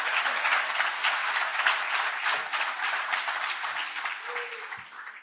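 Audience applauding, fading out over the last second or so.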